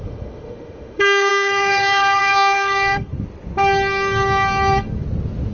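A vehicle horn sounded twice with a steady single note: a long blast of about two seconds, then a shorter one of about a second.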